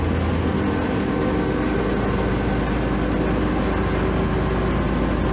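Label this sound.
diesel locomotive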